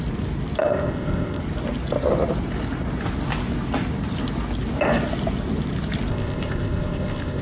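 Hot water and Worcestershire sauce poured in a thin, quiet trickle from a glass measuring cup over steak and onion rings in a casserole dish. Two sharp clicks, about half a second in and again near the middle, stand out above the pouring.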